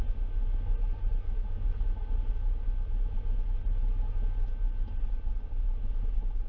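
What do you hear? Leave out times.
Heavy farm machinery engine running at a steady speed, deep and loud.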